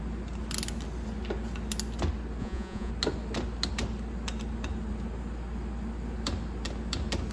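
Light, irregular metallic clicks from hand tools working the bolts of an E4OD/4R100 transmission pump as they are tightened down, over a steady low hum.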